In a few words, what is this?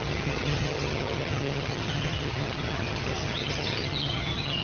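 outdoor ambience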